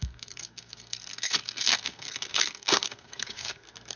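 A foil baseball-card pack (1995 Upper Deck SP) being torn open and crinkled by hand: a run of crackling rips and rustles, loudest in the middle, after a soft low thump at the start.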